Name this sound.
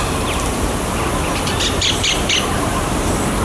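kingfisher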